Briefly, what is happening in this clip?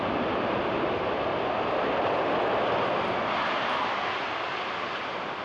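Large jet aircraft passing close by.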